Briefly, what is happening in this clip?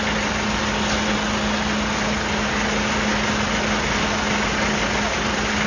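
Ferry engine idling with a steady, unchanging hum over a wash of mechanical noise.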